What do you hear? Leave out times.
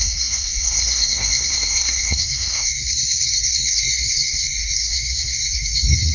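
A steady outdoor chorus of insects trilling, several high continuous tones layered together, over a low rumble.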